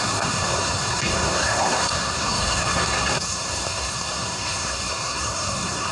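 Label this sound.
simmering pot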